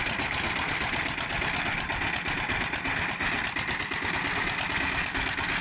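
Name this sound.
tractor engine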